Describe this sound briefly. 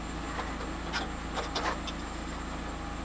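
Homemade hydraulic log splitter running with a steady low hum, with a few sharp knocks and clanks of logs against its steel frame.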